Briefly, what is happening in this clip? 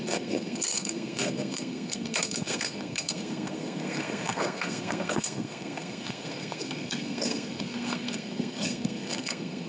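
Irregular sharp metallic clinks, clicks and rattles of tools and hardware being handled.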